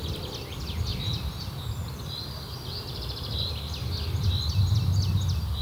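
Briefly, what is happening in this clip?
Songbirds singing.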